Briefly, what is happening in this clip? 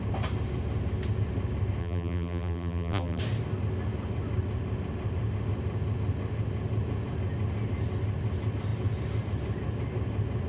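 Inside a 2011 NABI 40-SFW transit bus.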